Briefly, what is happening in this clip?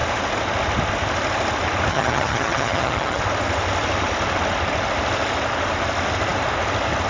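Vintage tractor engine running steadily under load while it pulls a mounted plough, mixed with a steady hiss.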